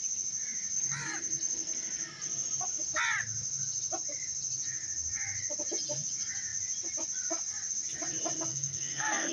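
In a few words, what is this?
birds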